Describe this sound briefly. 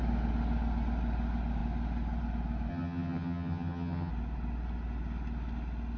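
Compact farm tractor engine running steadily under load while it pulls a bar of disc hillers through loose soil to cover a potato row. The engine hum shifts in pitch a few times.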